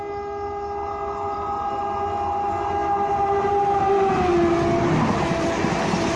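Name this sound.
train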